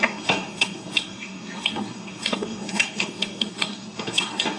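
Light, irregular clicks and taps of small plastic Littlest Pet Shop toy figures being handled close to the microphone, a few clicks a second with short pauses.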